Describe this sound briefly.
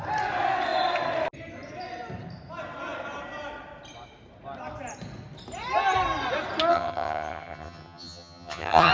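Indoor volleyball rally in a reverberant gym: the ball being struck again and again, sneakers squeaking on the hardwood floor, and players calling out.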